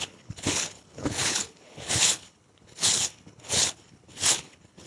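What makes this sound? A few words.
broom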